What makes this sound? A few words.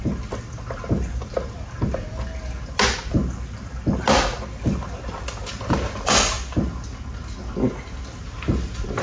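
plastic trim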